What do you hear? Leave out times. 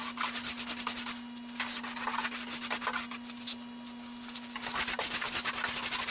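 Paintbrush strokes on the face of a hollow-core six-panel door: the bristles rub and scratch over the wet surface in repeated quick passes. A steady low hum runs underneath.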